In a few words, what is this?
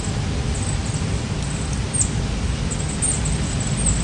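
birds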